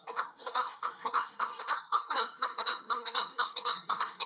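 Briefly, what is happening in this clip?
Male chukar partridge calling nonstop.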